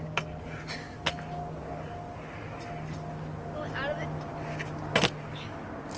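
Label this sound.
scooter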